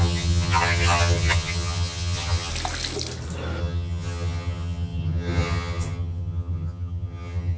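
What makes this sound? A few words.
water tap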